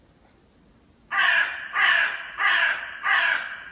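A crow cawing four times in quick succession, starting about a second in, each caw about half a second long and evenly spaced.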